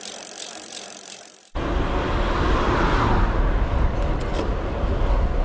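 Wind buffeting the microphone, with steady tyre and road noise from a bicycle riding along a tarmac road. It starts abruptly about one and a half seconds in, after a hiss with light regular ticking, and a few brief clicks come near the middle.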